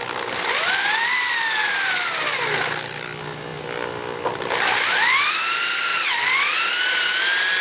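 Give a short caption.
Power drill boring a 3/8-inch hole through a wooden crossbow stock.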